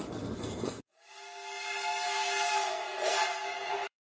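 A brief rushing noise, then a diesel locomotive's horn sounding one long, steady chord of about three seconds over a hissing rush of wind and snow, cut off abruptly.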